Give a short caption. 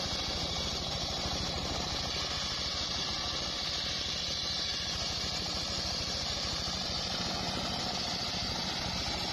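Homemade engine-driven circular sawmill running, its blade ripping lengthwise through a large sengon (albizia) log with a steady, loud mix of engine drone and cutting noise.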